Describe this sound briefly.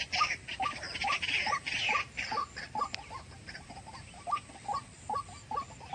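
White-breasted waterhen calls.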